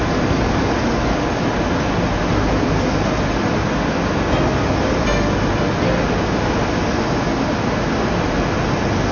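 Steady, even hiss of background room noise, unchanging throughout.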